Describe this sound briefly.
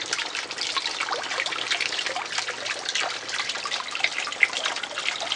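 Small pond fountain spout splashing steadily back onto the water surface, a continuous dense trickle and spatter of drops.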